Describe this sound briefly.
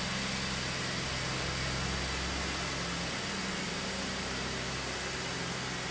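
Steady rushing hiss with a low hum underneath, like a ventilation fan running.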